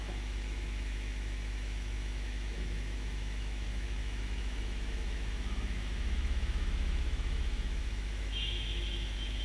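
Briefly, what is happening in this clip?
Open-microphone room tone: a steady low electrical hum under faint hiss.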